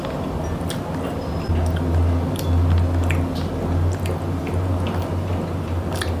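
Close-up biting and chewing of cheese-powdered french fries, with scattered small mouth clicks. A low hum sits under it for a few seconds in the middle.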